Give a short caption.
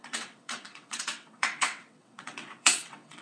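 Scissors snipping through the stiff clear plastic of a toy's blister pack.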